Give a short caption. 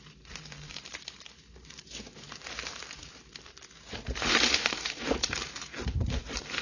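Bingsu bead slime being stretched, folded and squeezed by hand, its beads giving a crisp crackling and crunching.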